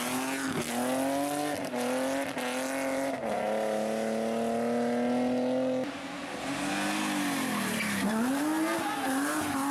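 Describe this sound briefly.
BMW 3 Series rally cars driven flat out through bends: the engines rev high, drop and climb again over and over through gear changes and lifts, with tyres squealing as the cars slide sideways.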